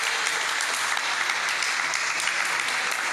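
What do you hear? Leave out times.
Applause: many hands clapping steadily, with sharp single claps standing out.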